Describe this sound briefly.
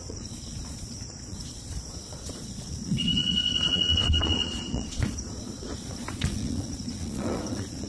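A steady high insect drone in a teak forest, with faint scattered footsteps on the forest floor.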